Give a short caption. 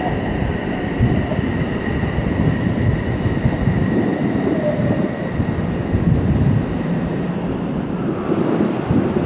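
Odakyu Line electric commuter train running alongside the platform: wheels rumble and clatter on the rails under the whine of its electric motors, with steady high tones and some wheel squeal.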